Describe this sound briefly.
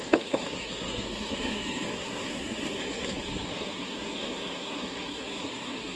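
Steady rush of sea water washing at the shore.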